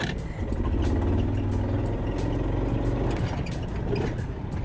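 Yamaha golf cart running as it drives over grass: a steady low hum that picks up about half a second in, with frequent light clicks and rattles as it bumps along.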